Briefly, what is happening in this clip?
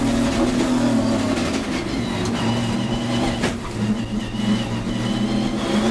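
V8 race car engine heard from the cockpit, accelerating hard with its pitch climbing in repeated steps as it shifts up through the gears.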